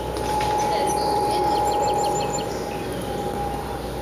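Outdoor ambience: birds chirping, with a quick run of short chirps about one and a half seconds in, over a steady high-pitched drone. A single sharp click sounds near the end.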